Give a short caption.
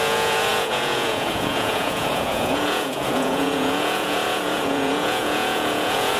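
Onboard sound of a dirt modified race car's V8 engine at racing speed.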